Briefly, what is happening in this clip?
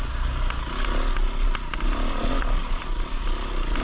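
Dirt bike engine revving up and down on a rocky trail climb, with wind buffeting the microphone and rocks and the bike clattering over rough ground.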